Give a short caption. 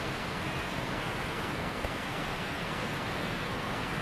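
Whitewater rapids rushing around and against the bow of an inflatable raft, a steady loud rush of water.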